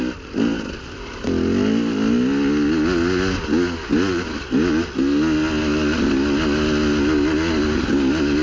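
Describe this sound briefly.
KTM EXC two-stroke enduro motorcycle ridden over rough grassy ground, its engine revving up and down again and again with the throttle.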